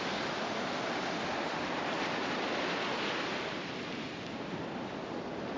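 Sea waves breaking and washing up on a sandy beach: a steady rush of surf that swells about halfway through, then eases off.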